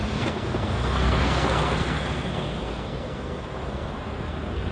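Street traffic: a double-decker bus's engine running as it pulls past close by, loudest a second or two in, over the steady rumble of cars and buses.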